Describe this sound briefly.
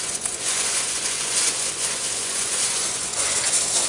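Thin plastic gloves rustling and crackling as hands mix a crumbly shredded-coconut mixture in a bowl.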